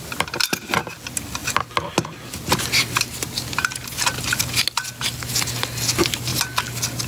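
Screwdriver backing out the small screws that hold a projector lamp module's bulb in its housing, with hands shifting the plastic-and-metal module: a string of small irregular clicks and ticks with a few short squeaks over a steady low hum.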